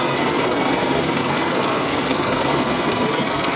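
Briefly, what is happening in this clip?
Nova RTS city bus heard from inside the cabin, its Detroit Diesel Series 50 inline-four diesel running with a steady drone and road noise.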